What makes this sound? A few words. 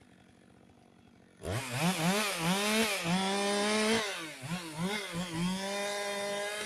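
chainsaw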